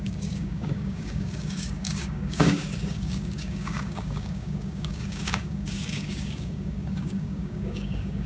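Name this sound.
plastic wrap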